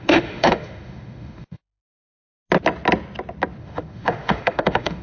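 A run of sharp, irregular knocks and taps, several a second, as hard plastic pieces are knocked about at a child's toy kitchen food truck. The sound drops out to dead silence for about a second around two seconds in.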